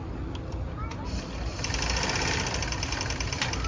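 Black sewing machine stitching in a fast, even run that starts about a second in and stops just before the end, over a steady background rumble.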